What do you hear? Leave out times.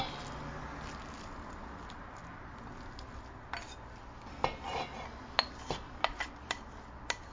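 Wooden spatula knocking and scraping in a stainless-steel mixing bowl while rice and ground meat are mixed.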